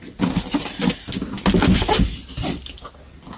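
Cardboard collectibles box being handled and its lid worked open by hand: scattered soft knocks and scrapes, the loudest about one and a half seconds in.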